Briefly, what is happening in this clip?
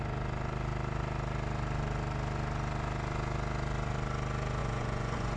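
Engine of a small fishing boat running steadily: a low, even drone that holds one pitch throughout.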